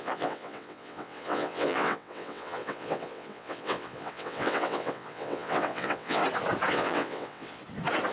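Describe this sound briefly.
Nylon webbing straps of a MOLLE rucksack being pulled and fed through their plastic buckles.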